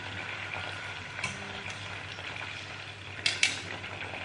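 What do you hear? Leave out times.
Food frying in oil in a ceramic-coated pan, a steady sizzle, with several bouts of a metal spatula scraping and clinking against the pan as the pieces are turned.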